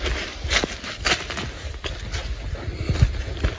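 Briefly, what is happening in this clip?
Footsteps crunching through dry leaves and twigs on a forest trail, irregular steps with a low rumble on the microphone.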